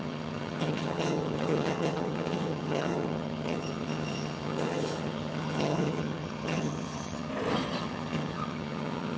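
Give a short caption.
Mack LR garbage truck's engine running as it creeps along the curb, with frequent clanks and rattles and short high squeals and hisses from its air brakes.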